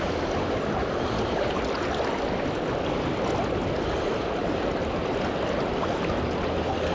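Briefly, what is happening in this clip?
River water running steadily, with wind on the microphone.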